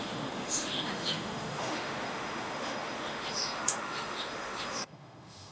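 Birds chirping in short, high notes over a steady hiss of outdoor background. About four and a half seconds in, the ambience drops away abruptly to a much quieter background.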